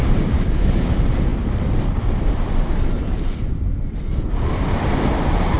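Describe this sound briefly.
Wind rushing over the action camera's microphone in paraglider flight: a loud, continuous buffeting that swells and eases in gusts.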